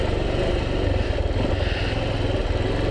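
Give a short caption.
Yamaha XTZ 250 Lander's single-cylinder four-stroke engine running steadily as the motorcycle rides along a dirt road, a continuous low rumble.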